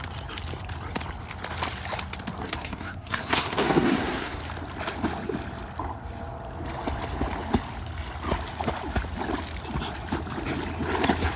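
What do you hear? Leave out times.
A German Shepherd wading and lunging through shallow water, with repeated irregular sloshing and splashing.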